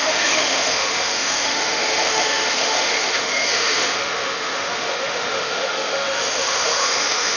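Belt-driven electric gear motor of a tobacco blending bin's drive running: a steady whirring noise with a faint low hum and no separate knocks.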